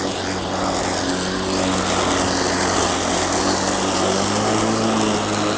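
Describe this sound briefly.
Greenworks 40V cordless electric lawn mower running and cutting grass.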